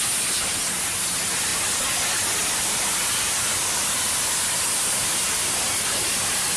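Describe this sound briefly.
CNC gantry cutting torch cutting through thick steel plate: a loud, steady hiss of the cutting jet.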